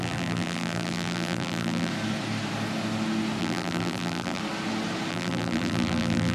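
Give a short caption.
Steady low machine hum with an even hiss over it, holding at one pitch without a break.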